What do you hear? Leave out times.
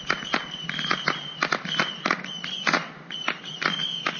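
Fireworks and firecrackers going off.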